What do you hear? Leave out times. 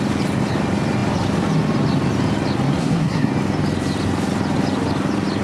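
A motor running steadily with a fast, even pulse, over busy background noise with scattered short high chirps or clinks.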